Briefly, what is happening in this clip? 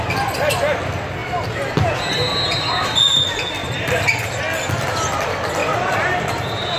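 Indoor basketball game in a large, echoing gym: a ball bouncing on the hardwood court and players and spectators talking and calling out, with a few short high squeaks.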